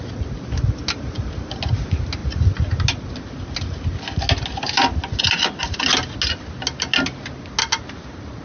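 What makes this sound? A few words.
wrench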